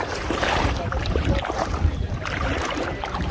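Outdoor ambience on calm water: wind rumbling on the microphone, with light water sounds and faint scattered ticks.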